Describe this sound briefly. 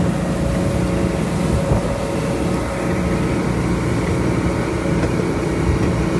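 Motorboat engine running steadily at speed while towing a water-skier, with the wake's water rushing and wind buffeting the microphone.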